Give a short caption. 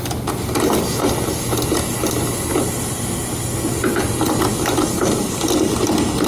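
Ratcheting service valve wrench clicking rapidly as the AC condenser's service valve stems are backed out, opening the valves to release the refrigerant charge into the repaired line set, over a steady low hum. The clicking comes in long runs with brief pauses.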